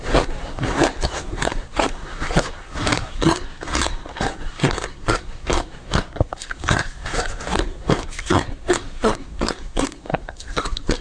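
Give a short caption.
Packed shaved ice coated in passion fruit pulp being bitten and chewed, picked up close: a dense, irregular run of crisp crunches without a break.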